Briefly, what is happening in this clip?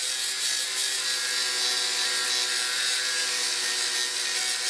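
Belt grinder grinding a pattern-welded steel blade blank against the belt: a loud, steady hissing grind with a whine.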